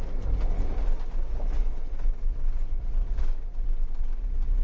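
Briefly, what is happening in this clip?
Bailey Autograph 75-4 motorhome driving slowly, heard from inside the cab: a steady low engine and road rumble whose pitch rises a couple of times as the engine picks up.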